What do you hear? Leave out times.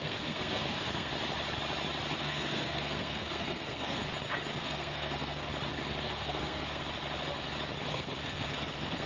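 Sawmill machinery running steadily with a constant mechanical hum.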